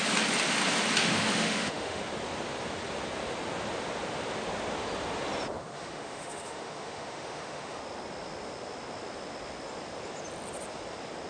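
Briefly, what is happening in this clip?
Outdoor ambience of steady hiss.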